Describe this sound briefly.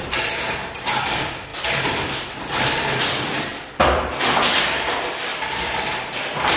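Hand work on a fibreglass boat hull being released from its mould: repeated short rasping strokes.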